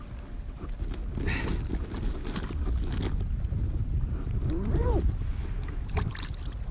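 Wind buffeting the microphone over lapping water around a float tube, with scattered clicks and rustles of gear being handled. The sound cuts off suddenly near the end.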